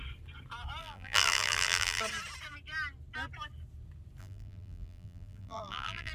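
Steady low rumble of a car's cabin while driving, with people's voices over it. About a second in, a loud burst of noise lasts about a second.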